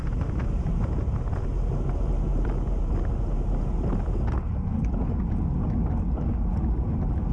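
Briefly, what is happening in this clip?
Wind buffeting the microphone of a camera riding on a road bike at speed: a loud, steady low rumble.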